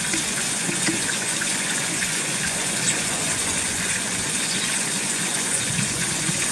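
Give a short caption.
Steady trickling of running water, with a few faint, brief high ticks over it.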